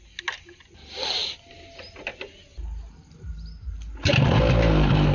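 Yamaha RX135's single-cylinder two-stroke engine starting: a few faint clicks, then it catches about four seconds in and runs steadily through its original catalytic silencer.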